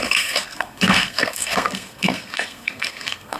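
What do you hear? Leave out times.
A spoon stirring raw shell-on shrimp in a plastic bowl.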